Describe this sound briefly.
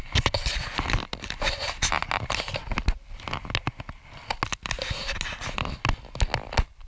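Close-up handling noise from a body-worn camera and the clothing around it.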